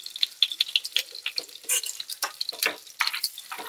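Butter and ghee sizzling in a frying pan with fried onions just added, crackling in short, irregular pops. A spoon starts stirring in the pan near the end.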